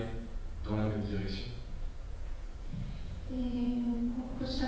yokohama, kaat theatre, public interview
Inside the big studio of the KAAT Theatre (Kanagawa Arts Theater). A female japanese translator translating the answers of french choreographer and dancer Fabien Prioville after a show of his solo performance Jailbreak Mind.
international city scapes - topographic field recordings and social ambiences